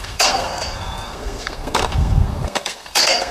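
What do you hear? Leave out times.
Skateboard wheels rolling on concrete with a low rumble, broken by several sharp clacks of the board hitting the ground.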